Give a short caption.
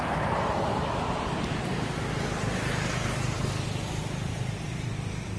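A road vehicle driving past.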